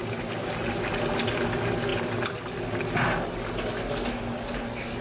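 Spicy stir-fried pork (jeyuk-bokkeum) and vegetables sizzling steadily in a frying pan, with a few light clicks and knocks about midway.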